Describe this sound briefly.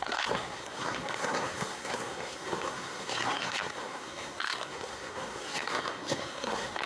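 Footsteps through dry grass and brush, a steady rustling broken by a few irregular sharper crunches.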